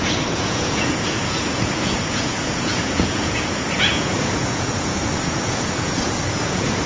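Steady hum of a tropical forest insect chorus, with a few brief high chirps, the clearest about four seconds in.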